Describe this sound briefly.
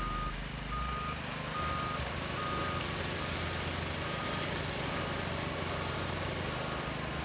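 Diesel engine of heavy machinery running steadily with a low hum.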